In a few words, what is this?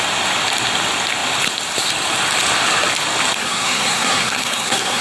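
rain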